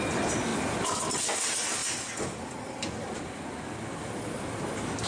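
Plastic injection moulding machine running a cutlery mould test: steady loud machine noise, with a hissing burst about a second in and sharp clicks near the middle and near the end.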